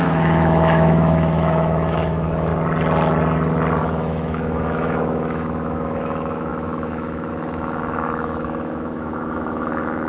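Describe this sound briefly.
Boeing 737-800's CFM56-7B jet engines running at taxi power as it passes close by: a loud steady rush with a high whine.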